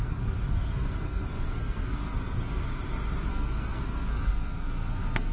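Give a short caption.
Steady engine and tyre rumble heard inside the cabin of a Suzuki Vitara driving on a paved road.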